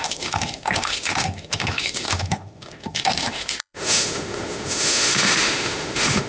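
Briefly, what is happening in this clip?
Slime worked by hand, in three short clips. First come wet squelches and drips as clear slime is squeezed in a bowl of water.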